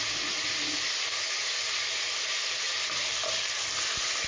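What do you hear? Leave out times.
Hot oil sizzling hard around fried onions after a spoonful of water has gone into the pot, the water spitting in the oil.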